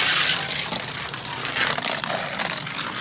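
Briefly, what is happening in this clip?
Hot Wheels Jack Hammer die-cast car, weighted to 40 g, rolling down a gravity race track: its small wheels make a steady rattling hiss on the track surface.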